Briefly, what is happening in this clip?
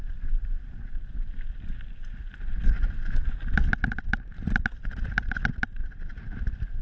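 Full-suspension mountain bike riding fast downhill over dirt and roots: tyres rumbling.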